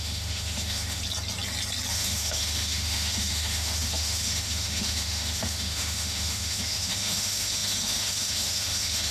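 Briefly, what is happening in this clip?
Chicken strips sizzling in hot oil in a nonstick frying pan as they brown, stirred with wooden spatulas that give occasional light scrapes and taps.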